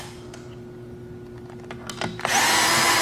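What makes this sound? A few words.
cordless drill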